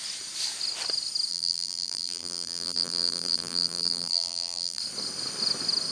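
Crickets chirping in a steady, fast-pulsing trill, with two long breathy rushes of noise, one in the middle and one near the end, from a man blowing on the embers of a small straw fire to make it catch.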